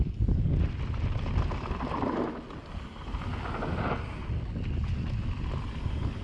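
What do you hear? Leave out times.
Wind buffeting an action camera's microphone as a mountain bike descends a dirt and gravel trail at speed, with a low, uneven rumble of tyres and the bike over the rough ground.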